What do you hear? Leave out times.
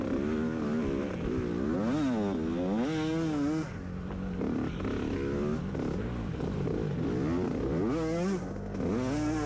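Senior-class mini dirt bike engine, heard close from the rider's on-board camera, revving hard and repeatedly, its pitch climbing and dropping with each burst of throttle along the trail.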